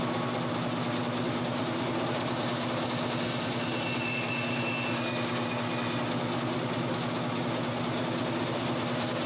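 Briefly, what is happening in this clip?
Vertical band saw running with a steady motor hum, its blade crosscutting a wooden board into short blocks.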